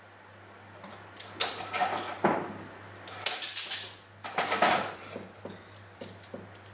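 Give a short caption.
Irregular clicks, taps and rustles of hands working electrical cable and a plastic outlet while a temporary outlet is wired on, over a steady low hum.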